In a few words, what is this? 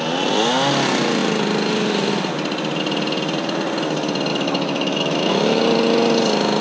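chainsaw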